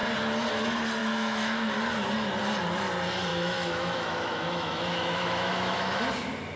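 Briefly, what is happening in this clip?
Diesel pickup truck engine at full throttle pulling a weight sled, a loud steady drone.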